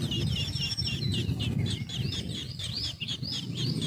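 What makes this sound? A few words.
nestling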